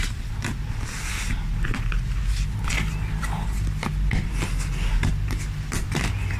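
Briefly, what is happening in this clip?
Tarot cards being gathered up and stacked by hand on a cloth-covered table: irregular light clicks, taps and slides of card against card.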